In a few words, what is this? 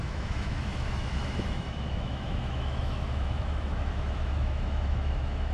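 truck engine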